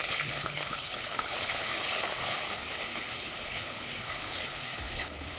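Chopped onion and freshly added tomato sizzling in hot oil in a pressure cooker, stirred with a wooden spatula. The sizzle is steady, with a few faint clicks of the spatula against the pan.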